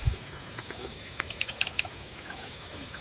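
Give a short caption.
Night insects trilling in one steady high-pitched tone.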